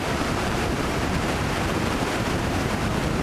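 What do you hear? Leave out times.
Steady rushing wind noise on the microphone from a moving car, over the car's road and engine noise.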